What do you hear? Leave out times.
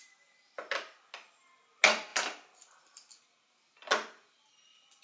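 Homemade PVC coin-eating box being worked over and over: sharp plastic clacks as its lever is pressed and its flap snaps open and shut, with coins clinking as they are swallowed.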